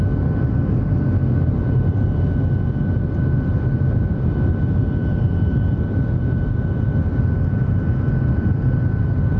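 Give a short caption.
Boeing 737-600's CFM56-7B turbofan engines at takeoff power, heard from a cabin seat beside the wing: a loud, steady rush with a constant high whine through the takeoff roll and climb-out.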